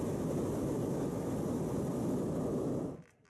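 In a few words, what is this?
balloon burner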